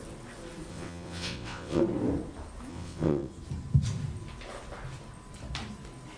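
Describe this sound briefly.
A few short bursts of low voices, with several sharp knocks and clicks of a microphone and its boom stand being handled and adjusted.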